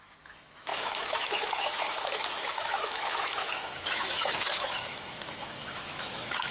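A shallow stream's water running over rocks, starting about a second in, with hands splashing and sloshing in the water.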